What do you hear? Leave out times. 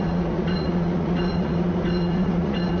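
Amtrak F59PHI diesel locomotive idling at the platform with a steady low hum.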